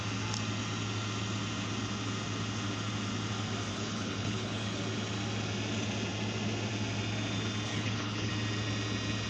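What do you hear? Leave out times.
Emerson Control Techniques HD servo motor running with its shaft spinning: a steady hum under a high whine.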